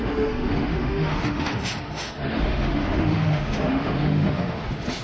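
People talking over the running engine and tyre noise of a heavy semi-truck as it manoeuvres a shipping-container trailer.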